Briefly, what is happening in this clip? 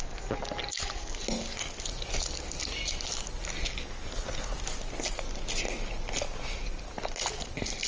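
Close-miked chewing and biting of soft sponge cake: wet, irregular mouth clicks and smacks as the bites are eaten.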